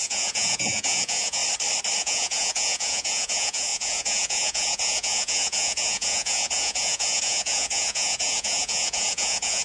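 Spirit box sweeping through radio stations: steady hissing static chopped by rapid, regular breaks about four times a second, with no clear words coming through.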